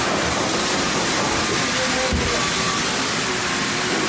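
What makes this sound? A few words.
spray gun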